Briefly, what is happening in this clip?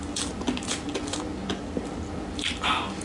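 Close-miked mouth sounds of eating soft red velvet cream cake: wet smacking and chewing clicks, with a few short, louder rushes of noise as bites are taken.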